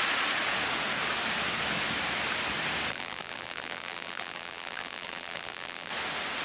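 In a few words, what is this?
thunderstorm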